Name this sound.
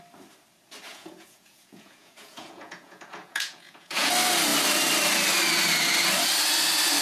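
power drill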